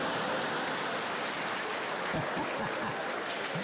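Studio audience applauding, a steady, dense clapping.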